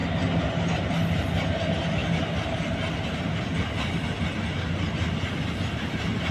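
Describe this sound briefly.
Indian Railways WAG-5HB electric locomotive passing.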